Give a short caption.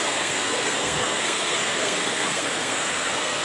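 River rapids rushing over boulders: a steady, even rush of water.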